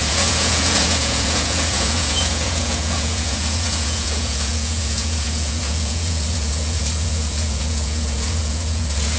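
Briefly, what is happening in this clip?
A hemp-stalk chopping machine running with a steady low hum, and a rushing, crunching noise as stalks are fed in by hand and chopped.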